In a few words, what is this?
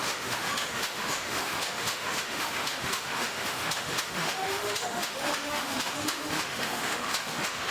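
hand loom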